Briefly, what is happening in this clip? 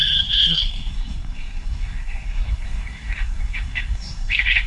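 Songbird singing at night.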